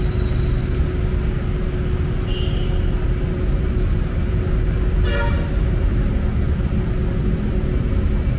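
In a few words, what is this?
traffic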